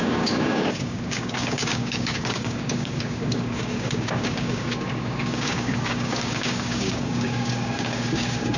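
Loud train noise cuts off sharply about a second in, leaving the steady hum of a shinkansen carriage standing at a platform. Scattered clicks and rustles of bags and clothing are heard as passengers settle in.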